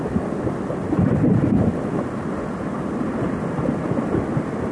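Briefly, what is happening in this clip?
Steady wind rush and muffled motorcycle riding noise heard through a helmet intercom microphone.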